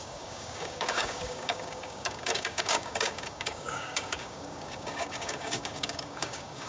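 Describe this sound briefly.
Scattered clicks and light knocks of hard plastic engine-bay trim on a BMW E46 being handled: the engine cover is pressed into place and a screwdriver works the fasteners of the cowl panel.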